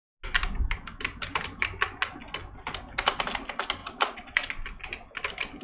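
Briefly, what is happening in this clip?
Typing on a computer keyboard.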